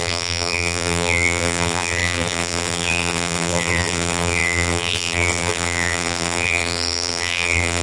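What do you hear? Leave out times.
A quick series of short, high chirping calls.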